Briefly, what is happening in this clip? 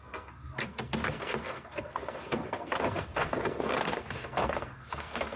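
Molded plastic dash cap being set over a cracked pickup dashboard and pressed down by hand: plastic scraping, rustling and light knocks.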